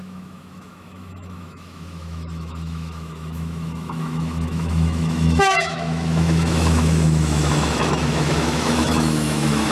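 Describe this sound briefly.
Electric passenger train approaching and passing at speed through a station: a low hum that builds steadily.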